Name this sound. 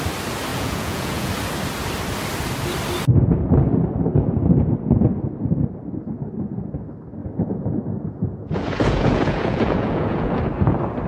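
floodwater, thunder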